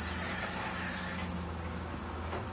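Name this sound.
insects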